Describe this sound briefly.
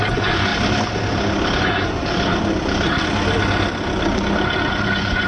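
Kubota MU5501 4WD tractor's four-cylinder diesel engine running at a steady low speed as the tractor is driven slowly, heard from the driver's seat.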